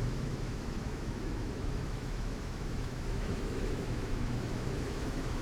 tree with dry leaves, Daisen-in garden, Kyoto - november winds, tree